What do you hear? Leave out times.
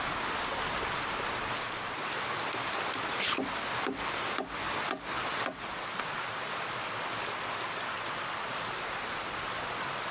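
Hammer blows on a nail being driven into a locust pole, in two runs with a faint metallic ring.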